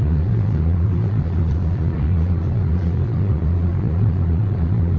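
A steady low mechanical hum that holds at an even level throughout, with no distinct knocks or other events standing out.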